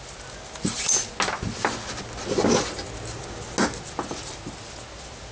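Handling noise from tying cobra knots in paracord by a plastic side-release buckle: a few sharp clicks and taps, the loudest about half a second in, and a short rustle of cord near the middle.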